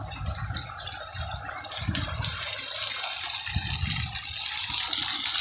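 Stone fountain water bubbling up through a hole in a sandstone slab and spilling over its edges onto the paving, a steady splashing that grows louder about halfway through.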